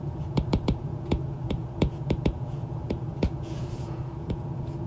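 Stylus tip tapping and ticking on a tablet's glass screen while equations are handwritten: quiet, irregular clicks, about three or four a second, with a brief soft scratch of a stroke about four seconds in.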